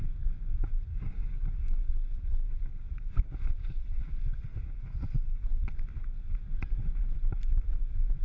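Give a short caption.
Mountain bike riding fast down a rough, rocky dirt track: a continuous rumble of wind and rolling noise on the camera's microphone, with frequent small knocks and rattles as the wheels and suspension hit stones and ruts.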